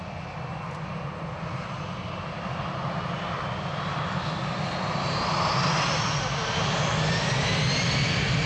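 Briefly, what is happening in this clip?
Airbus A319's twin CFM56 turbofan engines.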